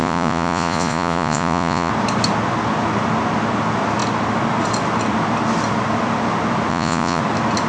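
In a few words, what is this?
motor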